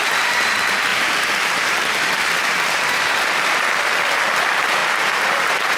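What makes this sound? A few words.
applause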